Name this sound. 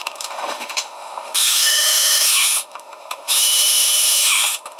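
electric screwdriver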